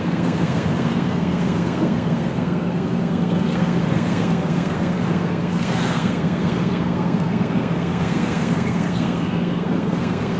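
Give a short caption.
Small lake waves lapping at a stony shore, with wind on the microphone and a steady low hum running underneath.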